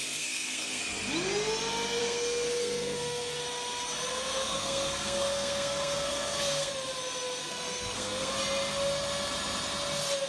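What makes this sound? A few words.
steam cleaner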